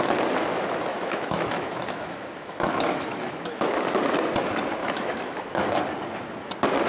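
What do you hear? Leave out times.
Fireworks display.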